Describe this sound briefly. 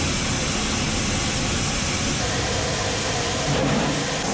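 Su-25 ground attack jets' twin turbojet engines running at power: a steady loud rush that changes abruptly several times as shots are cut together.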